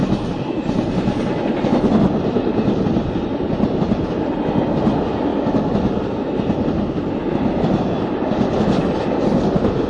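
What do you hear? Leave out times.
Passenger train coaches passing at close range: a loud, steady rumble with wheels clattering over the rails.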